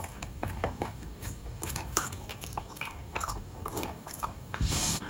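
Beagle puppy gnawing on a chew, faint irregular crunching and clicking of teeth on the chew, with a brief louder rustle near the end.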